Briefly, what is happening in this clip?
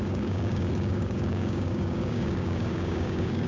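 Several classic four-stroke racing motorcycle engines, among them a BMW flat-twin and a Benelli, running together at a steady idle, loud and even, with no big revs.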